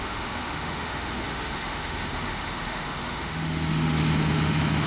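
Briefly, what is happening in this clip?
Two-car Class 165 diesel multiple unit pulling away.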